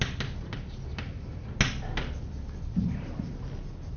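Chalk writing on a blackboard: a run of short scratches and taps as words are written out, with one sharper tap near the middle.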